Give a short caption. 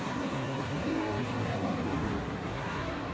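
A single-deck bus's diesel engine running as the bus pulls past close by.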